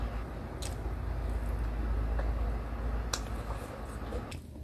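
A low rumble that cuts off abruptly near the end, with a few soft clicks of someone chewing a fried fish cake.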